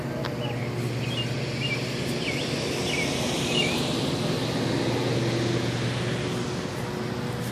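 Outdoor ambience: a steady low mechanical hum, like a distant engine or machine, with a quick run of small bird chirps between about a half and three and a half seconds in.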